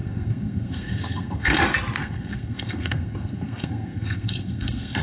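Drafting tools handled on a tabletop: a steel ruler and a plastic drafting triangle are shifted and picked up. There is one sharp clack about one and a half seconds in, then a run of light clicks and taps.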